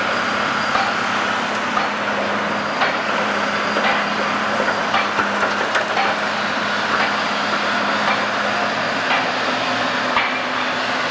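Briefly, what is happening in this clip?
Construction site noise: heavy machinery running steadily, with scattered sharp knocks and bangs of hammering on the steelwork.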